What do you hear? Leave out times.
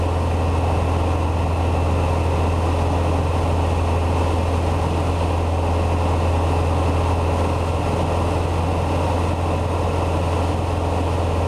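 Citabria 7ECA's 118 hp four-cylinder engine and propeller running steadily in flight: a constant, deep drone that holds the same pitch and loudness throughout.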